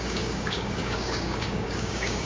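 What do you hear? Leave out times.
A steady low hum with scattered light clicks and ticks as a hot glue gun and small plastic antenna blocks are handled on a bench.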